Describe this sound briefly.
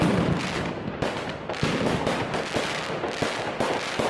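Fireworks going off in a rapid, continuous string of sharp bangs and crackles.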